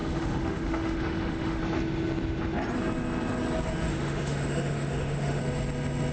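Cabin noise of a Boeing 737-800 rolling on the ground after landing: a steady rumble with the hum of its CFM56 engines, which steps down to a lower pitch about three seconds in.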